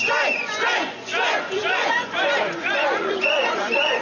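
A crowd of picketers shouting and cheering together, with a whistle blown in one long blast at the start and short, repeated blasts near the end.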